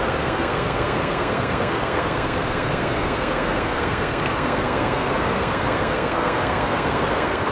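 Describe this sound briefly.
Loud, steady rush of turbulent river water, an even noise that does not change.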